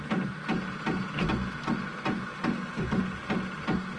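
Monoprice Maker Ultimate 2 3D printer's stepper motors making short, jerky moves, a click with a brief buzz about three times a second. This is the start of a print that goes wrong, which the owner later puts down to the slicing program rather than the bed levelling.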